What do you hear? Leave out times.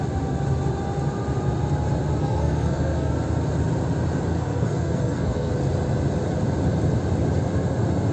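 Car driving on a wet road, heard from inside the cabin: a steady low engine and road rumble with tyre noise. A faint whine rises slowly in pitch several times as the car gathers speed.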